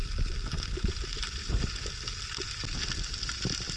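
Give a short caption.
Underwater ambience recorded through an action camera's housing: a steady crackling hiss.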